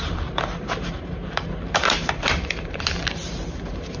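A square of origami paper being folded and creased by hand: soft rustling with a handful of sharp crackles, the loudest about two seconds in.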